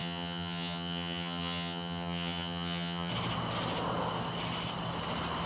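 Crickets chirping in a steady pulsing chorus of about two pulses a second, over a low steady drone that swells slightly in the second half.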